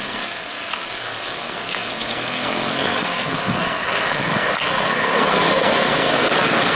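Insects keep up a steady high-pitched drone over soft rural background noise, with a few short chirps and faint clicks scattered through.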